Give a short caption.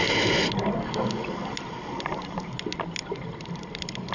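Scuba diver breathing through a regulator underwater.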